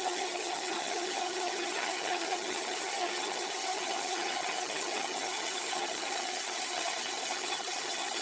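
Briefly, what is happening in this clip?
Horizontal band sawmill cutting lengthwise through a large timber block: a steady mechanical drone of several even tones over a continuous hiss of blade in wood.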